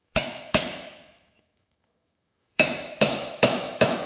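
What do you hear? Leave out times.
Hammer blows on hot steel over an anvil, coming in quick bursts of two to five strikes, each strike ringing briefly.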